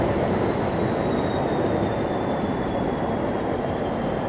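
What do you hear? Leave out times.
Freight train hauled by a Class 66 locomotive receding along the line: a steady rail rumble slowly fading.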